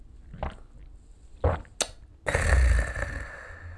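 A man knocking back a shot of soju: a few short swallowing sounds, then a long, loud, breathy exhale after it goes down, starting about halfway through and fading away.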